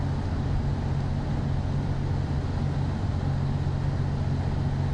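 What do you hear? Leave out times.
Steady low drone of engine and road noise inside a vehicle cruising at highway speed.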